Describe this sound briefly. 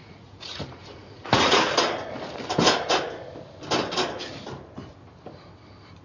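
Handling noise.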